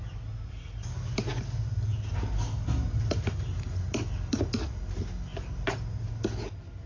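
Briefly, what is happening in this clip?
Metal spoon clinking and scraping against a bowl while stirring sliced garlic and red chilies in liquid.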